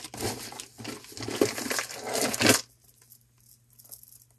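A bag of wooden beads crinkling as it is handled, with small clicks mixed in; it stops about three seconds in.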